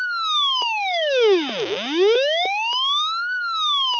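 Small passive speaker driven by an Arduino Uno's square-wave tone output, gliding up and down in pitch like a siren. The pitch falls from high to low, climbs back, and starts falling again near the end, about three seconds per fall and rise.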